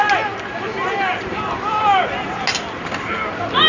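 Several voices shouting and calling out indistinctly from the stands and sidelines during a football play, with one sharp knock a little before three seconds in. The shouting swells again near the end.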